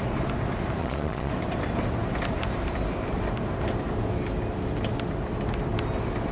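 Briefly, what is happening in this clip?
Toyota FJ Cruiser's 4.0-litre V6 running at low road speed, heard from inside the cabin, together with the noise of mud-terrain tyres on a wet, muddy dirt road.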